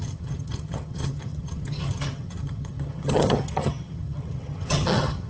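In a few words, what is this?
chalk scraping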